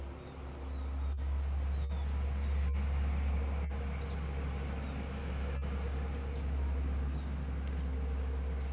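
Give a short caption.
Small birds chirping in short, high calls.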